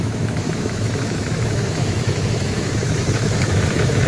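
A motor-driven air machine running steadily through a hose, air rushing at the flat nozzle as it is pushed through grain. From about four seconds in, the noise picks up fast fine ticking as kernels rattle against the nozzle.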